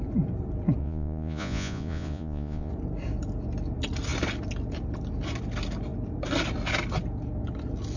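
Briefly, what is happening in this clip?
Mouth-close eating.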